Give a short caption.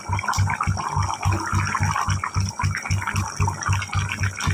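Crab curry boiling hard in an aluminium kadai: a steady bubbling and popping of thick gravy.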